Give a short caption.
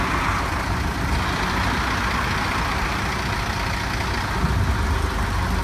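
Isuzu road sweeper truck's engine running steadily while its dustbin is hydraulically tilted up for dumping.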